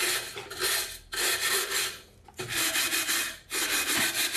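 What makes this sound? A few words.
scrubbing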